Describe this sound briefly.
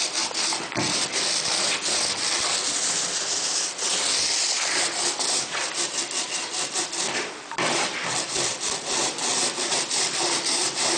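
Paint roller spreading epoxy over a plywood sheet in quick back-and-forth strokes.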